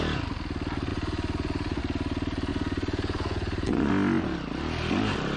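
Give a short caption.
Trail motorcycle engine running steadily.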